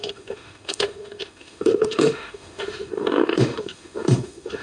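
Handling noise from a wall clock being turned and moved by hand: irregular sharp clicks and knocks of its case, the loudest about two seconds in and again past three and a half seconds, with some rustling in between. The clicks are uneven, not a steady tick.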